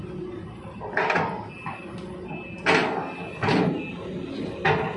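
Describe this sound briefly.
Hydraulic excavator working in mud, its diesel engine running steadily under about half a dozen sudden clanks and scrapes from the digging bucket and arm.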